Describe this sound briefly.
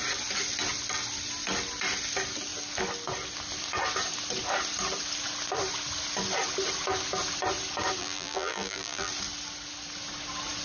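Chopped garlic sizzling in oil in a nonstick frying pan, with many small taps and pops as it is stirred.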